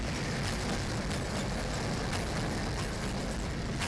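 Cement hopper wagons of a freight train rolling past close by: a loud, steady rumble with occasional short clicks from the wheels.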